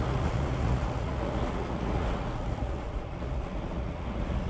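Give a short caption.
Motorcycle engine running under way, with steady wind and road noise.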